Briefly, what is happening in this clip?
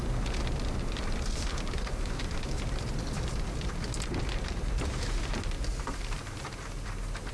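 Car being driven, heard from inside: engine hum and road noise, with many scattered light ticks.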